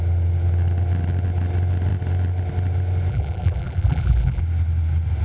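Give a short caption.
Race-track car engine running hard at speed, heard from an onboard camera with road and wind noise, its pitch rising and falling through the corners.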